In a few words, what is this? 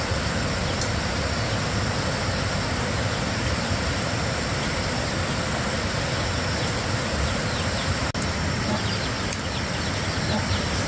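ambient noise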